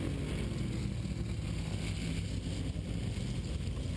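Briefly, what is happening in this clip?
Engine running steadily at low revs close by, a deep rumble, while race car engines rise and fall in pitch several times as they go around the track.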